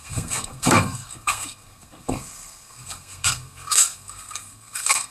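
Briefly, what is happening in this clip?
Irregular sharp clicks and knocks from tools and materials being handled close by, about half a dozen.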